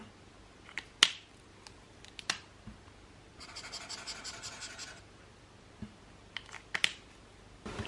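Dual-tip alcohol marker on paper: sharp clicks of the marker cap being pulled off and snapped on, and the fine tip scratching out a wavy line in quick strokes for about a second and a half near the middle. A steadier scratch begins near the end as the broad chisel tip starts a stroke.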